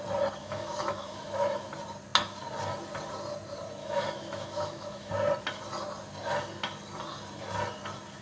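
A spatula scraping and stirring around the bottom of a nonstick pot of milk-and-egg cream as it heats on the stove, in soft repeated strokes roughly once a second.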